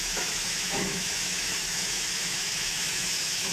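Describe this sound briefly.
Ivatt Class 2 2-6-0 steam locomotive hissing loudly and steadily with escaping steam.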